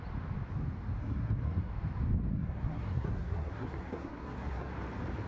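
Strong wind buffeting the camera microphone: a loud, gusting noise that swells about one and a half to two and a half seconds in.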